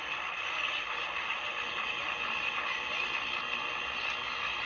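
Remler tube radio's loudspeaker giving out steady static hiss and crackle while tuned off-station, with one sharp click about four seconds in. The owner blames the poor reception on plates touching in its dirty tuning condenser, which keeps the set from holding a station.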